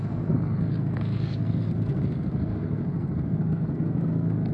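Small outboard motor running steadily, pushing the sailboat along under power with its sails down, with a light click or two.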